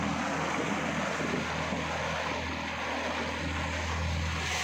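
Boat motor running steadily, a low continuous hum, with water and wind rushing past the moving boat.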